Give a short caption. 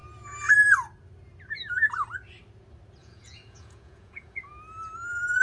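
Black-naped oriole (Javan kepodang) calling.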